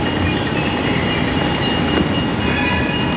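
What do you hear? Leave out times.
Steady city street traffic noise with a vehicle rumble and a thin, steady high whine.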